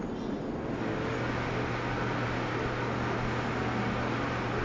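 Milking parlour equipment running: a steady mechanical hum and hiss that sets in about a second in.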